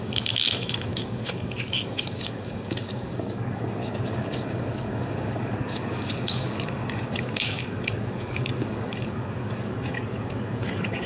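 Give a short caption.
Stiff printed card being folded and handled, its paper tabs pushed into slots: soft crinkling and scratching with sharp clicks now and then, over a faint steady low hum.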